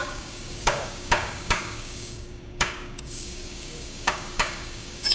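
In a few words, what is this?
hammer tapping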